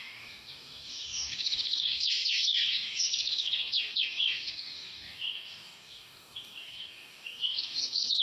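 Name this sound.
bird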